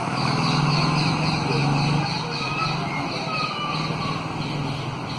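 Street ambience: a steady low hum of a motor vehicle engine, with a quick run of short high chirps, about three a second, through the first few seconds.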